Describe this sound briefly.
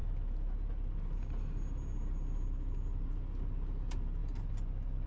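Semi truck's diesel engine running at low speed, heard from inside the cab as the truck creeps forward.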